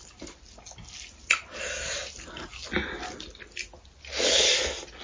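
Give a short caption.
Close-up chewing and wet mouth sounds of someone eating rice with chicken gravy and greens by hand: many small clicks, with a few louder bursts now and then.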